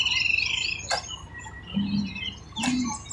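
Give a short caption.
Birds chirping.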